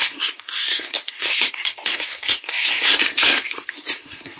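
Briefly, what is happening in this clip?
A cardboard mailer being handled and torn open by hand.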